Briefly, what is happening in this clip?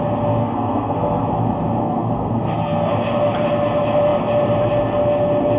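Steady rumbling drone in the dance piece's soundtrack.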